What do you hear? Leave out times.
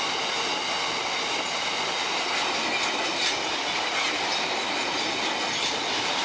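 A Class 59 diesel locomotive.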